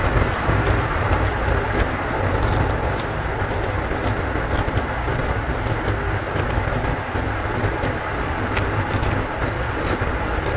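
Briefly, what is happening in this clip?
Heavy rain, a steady rumbling rush, with scattered sharp clicks on top.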